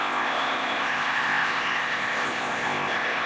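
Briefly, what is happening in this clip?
K&B high-speed hair dryer running steadily: a strong, even rush of air.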